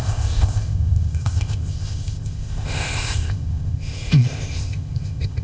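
A person chewing a mouthful of burger, with soft rustling of the foil sandwich wrapper, over a steady low hum. A short hummed 'mm' comes about four seconds in.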